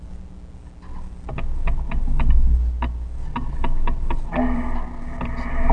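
Bicycle rear freewheel ticking as the bike is wheeled along without pedalling: evenly spaced clicks about three to four a second, coming faster near the end. A steady hum joins about two-thirds of the way in.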